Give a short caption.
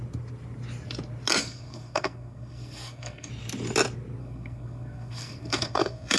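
Hands handling a plastic toy washing machine and tearing its cardboard box.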